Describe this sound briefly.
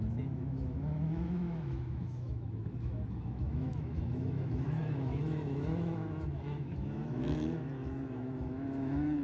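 Off-road racing buggy engines revving hard and dropping back, over and over, as the buggies accelerate out of corners and brake into them on a dirt track.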